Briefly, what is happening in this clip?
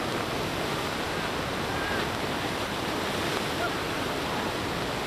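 Flooded river water rushing out across a beach into the ocean, a loud, steady roar of churning brown standing waves.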